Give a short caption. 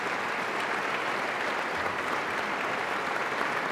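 A large concert-hall audience applauding.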